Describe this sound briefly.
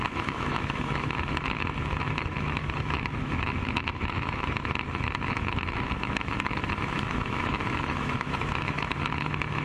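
Bandolero race car's Briggs & Stratton engine running steadily, heard from inside the cockpit.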